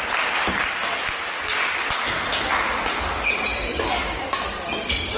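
Badminton doubles rally in a sports hall: sharp racket hits on the shuttlecock and, from about three seconds in, short high squeaks of court shoes on the hall floor, over crowd murmur.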